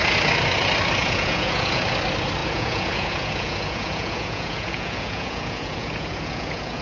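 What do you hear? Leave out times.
Heavy truck engine running steadily.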